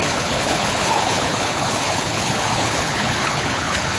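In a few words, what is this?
spring water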